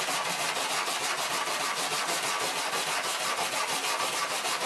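Small stainless steel wire brush scrubbed rapidly back and forth on a bare aluminum panel in fast, even strokes, scouring off aluminum oxide to clean the spot for welding.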